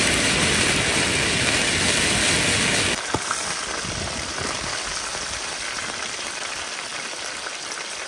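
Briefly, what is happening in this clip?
Food frying in hot oil in a shallow steel pan over a wood fire.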